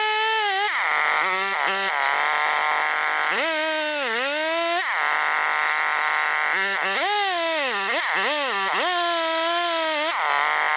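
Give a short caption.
McCulloch Pro Mac 655 two-stroke chainsaw running at full throttle in a chainsaw mill, ripping lengthwise through a cedar log. The engine pitch sags repeatedly and climbs back as the chain loads up in the cut and frees again.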